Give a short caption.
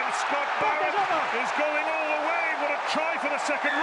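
Stadium crowd cheering a try in rugby union, a steady roar with voices rising and falling over it.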